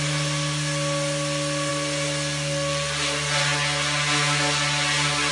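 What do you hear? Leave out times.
SAB Goblin Fireball 280 electric RC helicopter in flight: a steady whine from its motor and spinning rotor blades over a constant hum. The rush of the rotors swells a few times as it manoeuvres.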